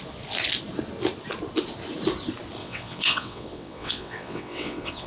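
A person eating at close range: crisp bites into a green onion stalk and bread, with chewing between them. A series of short crunches, the loudest a little under three seconds in.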